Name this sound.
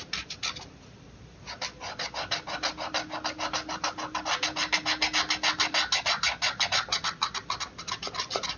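marker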